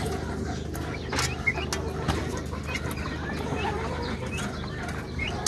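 Month-old turkey poults and a young chicken feeding from bowls: faint scattered pecking taps and a few soft chirps and clucks.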